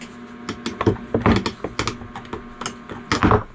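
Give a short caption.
A metal hand tool clicking and tapping against a lead-weight casting mold in a run of sharp, irregular knocks, over a faint steady low hum.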